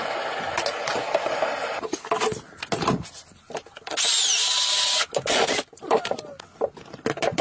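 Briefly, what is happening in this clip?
Hard plastic being handled on a work surface: a string of separate clicks and knocks.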